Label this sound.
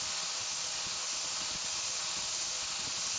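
angle grinder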